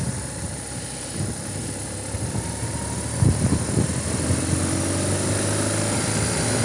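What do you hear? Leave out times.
Vehicle on the move.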